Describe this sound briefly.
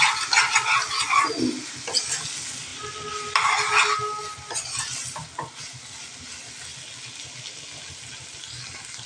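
A metal spoon stirring and scraping prawns around a frying pan as they sizzle, in repeated bursts of scraping over a quieter steady sizzle.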